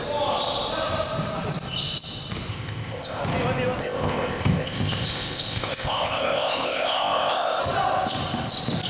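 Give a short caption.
A basketball bouncing on a hardwood gym floor, with players' shouted calls, all echoing in a large sports hall.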